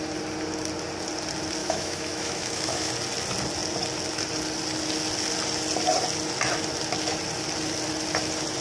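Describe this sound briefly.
Diced potatoes frying in oil in a nonstick pan with a steady sizzle while a spatula stirs them. A few sharp clicks and scrapes of the spatula against the pan are scattered throughout.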